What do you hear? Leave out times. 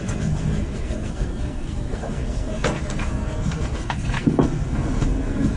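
Steady low background rumble, with a few sharp clicks and knocks from things being handled.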